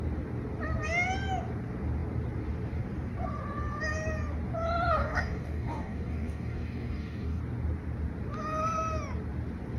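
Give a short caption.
Manx cat meowing.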